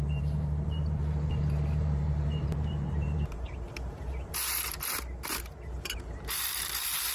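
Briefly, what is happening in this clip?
Hand tools working on a scooter's rear sprocket bolts: sharp metal clicks and ratcheting.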